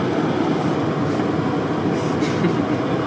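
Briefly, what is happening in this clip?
Steady rushing background noise on the flight deck of a parked Boeing 757.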